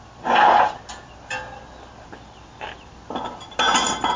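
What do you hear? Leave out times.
Metal hand tools clinking and clanking against each other and against steel, a handful of separate knocks.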